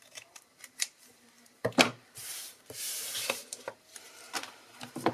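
Scissors snipping card stock with small clicks, then a sharp knock as the scissors are put down on the craft mat, followed by about a second of paper rustling and sliding as the cut-off scraps are cleared away, and light clicks of handling near the end.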